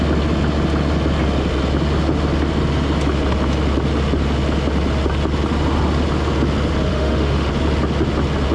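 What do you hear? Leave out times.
Komatsu crawler dozer's diesel engine running steadily under load while the machine pushes brush with its root rake.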